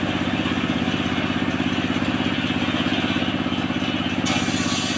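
Jeep engine driving a circular saw bench, running steadily with an even pulse. About four and a half seconds in, a higher hiss joins it as the blade cuts into sengon wood.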